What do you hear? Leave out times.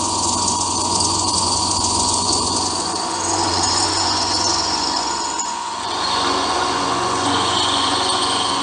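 Small milling machine's end mill cutting a metal engine part, a loud, steady cut with ringing tones.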